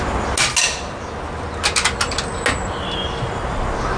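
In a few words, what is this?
air rifle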